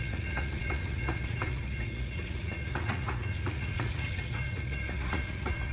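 Covered hopper cars of a freight train rolling past at close range: a steady low rumble of steel wheels on rail with irregular clicks and clunks as the wheels pass over the rail joints, over a steady high-pitched ring.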